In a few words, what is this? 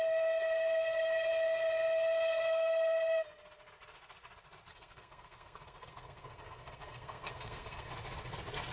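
steam locomotive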